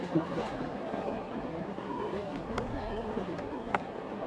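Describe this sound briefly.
Shallow river water rushing steadily.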